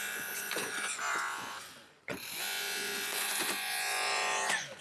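Holmatro hydraulic rescue cutter's motor whining steadily under load as it cuts a car's roof pillar, with sharp cracks of metal giving way. The whine drops out twice, about two and five seconds in, and comes back rising in pitch as the tool is worked again.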